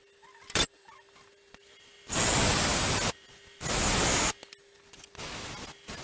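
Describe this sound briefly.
Wood lathe running while a gouge cuts into a spinning sugar pine blank: loud scraping bursts over the motor's steady hum.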